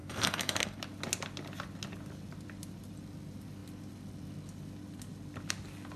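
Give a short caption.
Slices of beef rib and a cheese-topped slice of bread sizzling in a nonstick frying pan over a steady low hum.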